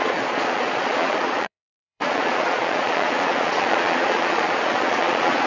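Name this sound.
noise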